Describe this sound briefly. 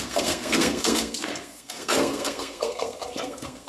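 Toilet flushing into a partly blocked bowl.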